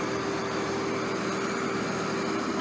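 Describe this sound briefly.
Ingersoll-Rand LME500C drill rig with its drifter.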